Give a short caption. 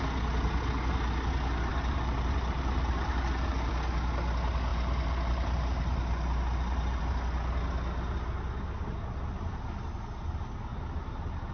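Scania P370 truck's nine-litre five-cylinder diesel engine idling steadily with a low hum.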